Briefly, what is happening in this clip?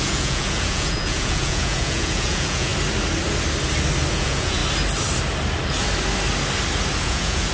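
CNC laser cutter cutting 2 mm steel sheet: a steady hiss from the cutting head's assist-gas jet over a low machine hum, with a couple of brief sharper hisses.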